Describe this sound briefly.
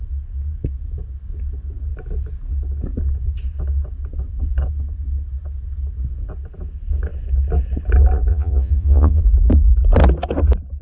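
Underwater recording: a steady low rumble of water moving against the camera housing.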